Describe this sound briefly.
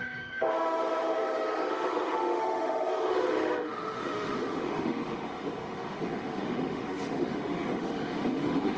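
Amtrak Cascades train's Siemens Charger locomotive sounding its horn: a long blast, a short one.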